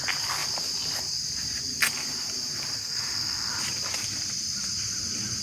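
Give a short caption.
Steady, high-pitched chorus of insects in the woods.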